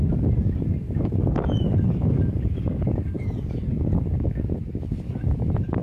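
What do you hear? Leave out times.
Wind buffeting the microphone: a steady low rumble that swells and fades, with scattered small knocks and clicks.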